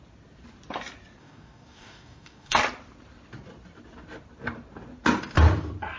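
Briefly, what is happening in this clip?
Irregular sharp knocks, clatters and scrapes of a hand working thin wooden pieces loose inside a cut-open steel safe.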